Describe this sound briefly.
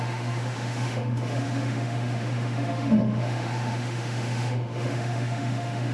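Wide-format inkjet printer with an XP600/DX11 printhead printing: the carriage motor whines up and down in pitch as the head sweeps across.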